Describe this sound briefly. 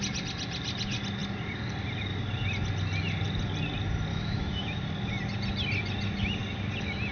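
Outdoor field ambience: many small birds chirping continuously over a steady high trill, with short buzzy trills a few times and a steady low hum underneath.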